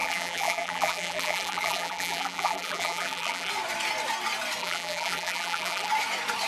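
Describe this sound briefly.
Dense, steady metallic jingling and clinking, like many small metal jingles or bells shaken at once by moving dancers.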